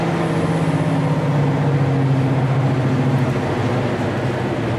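Class 55 Deltic locomotive's Napier Deltic two-stroke diesel engines, heard from inside the driving cab as a steady drone over running noise, with the engine note slowly falling in pitch as the locomotive rolls on.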